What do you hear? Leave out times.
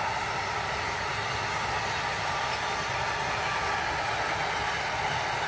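Long container freight train rolling past.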